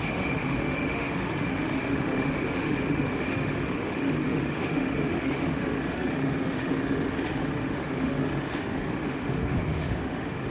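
Moscow-2019 metro train pulling out of the station past the platform: a steady rumble of wheels and running gear with a steady high whine, and light regular clicks about every two-thirds of a second, easing a little near the end as the last car goes by.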